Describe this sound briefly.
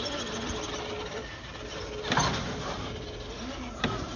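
Electric motor and gear drivetrain of a scale RC rock crawler whirring as the truck creeps up a wooden plank.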